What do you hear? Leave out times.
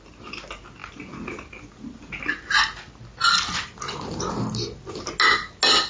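Metal spoon scraping and clinking on a plate as leftover curry and rice are gathered up, with soft chewing in between.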